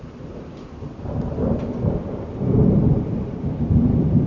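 Thunder rumbling from a severe thunderstorm. It builds about a second in and rolls on in uneven low surges, loudest around the middle, over the hiss of heavy rain.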